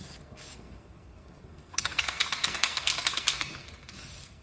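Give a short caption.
Aerosol spray paint can hissing as it is sprayed, in three longer, louder bursts with softer hissing and quick clicks in between.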